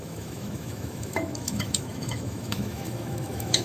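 Light, scattered clinks and scrapes of a small metal strainer against a clay cooking pot as boiled mushrooms are scooped out of the water.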